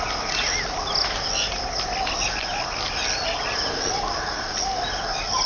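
Insects trilling in a steady high-pitched drone, with faint bird chirps scattered through it.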